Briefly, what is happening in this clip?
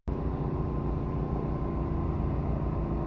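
Petrol engine of a trailer-mounted pressure washer running steadily, a constant drone with a thin whine.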